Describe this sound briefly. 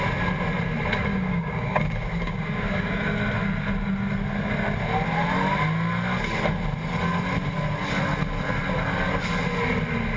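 Toyota 1JZ straight-six engine in a Ford Escort hillclimb car, heard from inside the cabin, driven hard up the course. The engine note climbs and falls again and again as the car accelerates, shifts and lifts for corners.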